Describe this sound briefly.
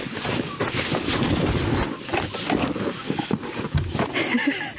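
A roof-rack awning being unpacked and set up by hand: fabric rustling and aluminium legs knocking and clicking as they are pulled out and set, with people talking at times.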